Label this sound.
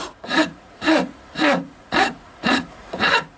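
hand file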